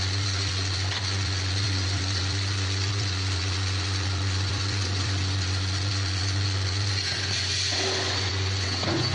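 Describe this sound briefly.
Tablet-counting sachet packing machine running: a steady low electrical hum.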